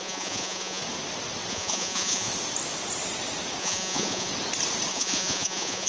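Badminton rally: a string of short, sharp racket strikes on a shuttlecock, spaced irregularly, over a steady rushing background noise that is the loudest part of the sound.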